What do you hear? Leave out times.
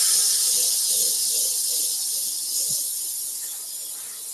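Spraycraft SP50K dual-action airbrush spraying.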